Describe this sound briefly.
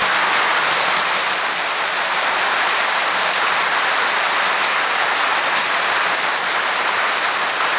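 Steady rushing road and wind noise of a bicycle riding on a paved path, picked up by a camera on the bike.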